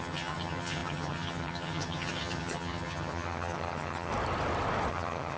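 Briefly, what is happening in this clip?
Small forest creek trickling over rocks, faint.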